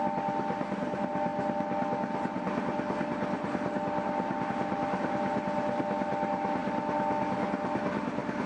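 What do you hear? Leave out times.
Passenger train running, heard on board: a steady rumble and rattle of the coach on the track.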